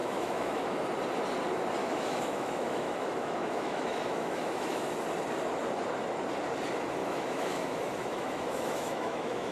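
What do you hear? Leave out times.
New York City subway train pulling into an underground station.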